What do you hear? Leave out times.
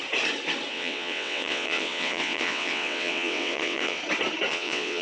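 Electric commuter train (KRL Commuter Line) running through the station, its wheels clacking over rail joints and points in a dense, irregular stream of sharp clicks, with a steady high tone underneath.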